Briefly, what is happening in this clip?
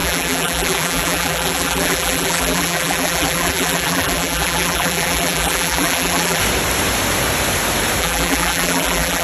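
Heavy rain pouring onto a flooded paved courtyard: a steady, even hiss that holds without a break.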